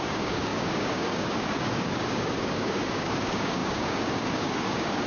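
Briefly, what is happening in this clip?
Whitewater rapid pouring over a rock ledge: a loud, steady rush of churning river water.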